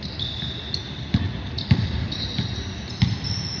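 A basketball bouncing on a hardwood court in a large arena: a few separate, irregular bounces.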